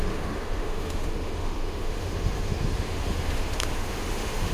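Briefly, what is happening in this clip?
Wind buffeting a phone's microphone, a steady low rumble that hardly changes.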